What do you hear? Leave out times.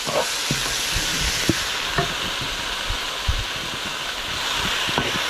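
Food sizzling in a hot frying pan as it is stir-fried, with a utensil clicking and knocking against the pan again and again.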